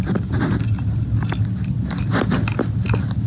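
Scattered small clicks and crackles of a toy train's circuit board and wiring being handled and picked at, the sharpest ticks coming a little under two and a half seconds in and just after, over a steady low hum.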